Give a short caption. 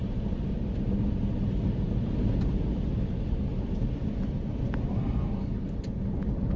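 A vehicle driving on a dirt road, heard from inside: a steady low rumble of engine and tyres, with a few brief sharp clicks.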